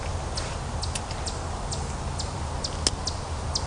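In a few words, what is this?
animal call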